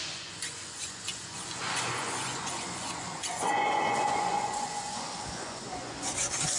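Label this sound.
knife scraping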